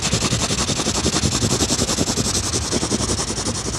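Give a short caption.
HB graphite pencil scratching on sketchbook paper.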